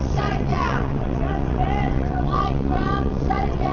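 A crowd of protesters with many voices chanting and calling out at once, overlapping with no break, over a low steady hum.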